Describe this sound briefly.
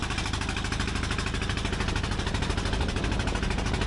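Fishing boat's inboard engine running steadily under way, a loud, fast, even knocking beat that does not let up.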